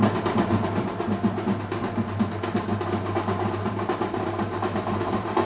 People playing drums at night for the Goddess Durga.
12 October 2015, 23:39